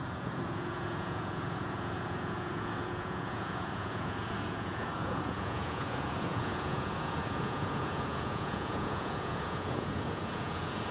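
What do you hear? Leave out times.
Passenger coach cruising at motorway speed, heard from inside the driver's cab: a steady drone of engine, tyre and wind noise with no breaks.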